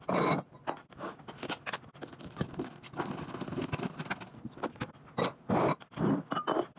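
Laundry detergent pods poured from a plastic tub into a large glass jar, tumbling in with a burst of knocks and rattles. Near the end, the jar's glass lid is set on with a few knocks of glass on glass.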